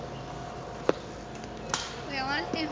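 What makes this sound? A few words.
softball bat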